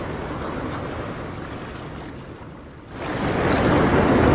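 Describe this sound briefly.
Ocean surf washing in, a steady rush that swells and eases in slow waves.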